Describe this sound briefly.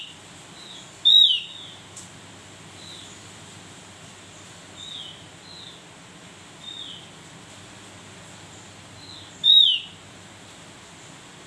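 Caged Javan grey-throated white-eye (opior jawa) calling.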